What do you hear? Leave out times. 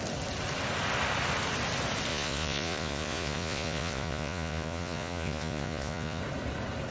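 Green beans, potatoes, carrots and onion sizzling steadily in a frying pan, with three sharp clicks along the way.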